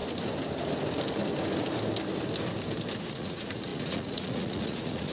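Heavy rain mixed with hail pelting a vehicle's roof and windows, heard from inside the cabin: a steady, dense patter with many sharp ticks of stones striking.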